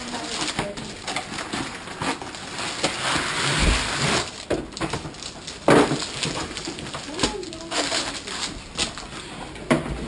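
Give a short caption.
Gold foil wrapping crinkling and cardboard packaging rustling as a giant chocolate block is unwrapped by hand.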